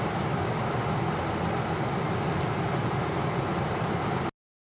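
Steady road noise of a vehicle driving on a dirt road, heard from inside the cab: engine and tyres on the dirt surface. It cuts off suddenly about four and a half seconds in.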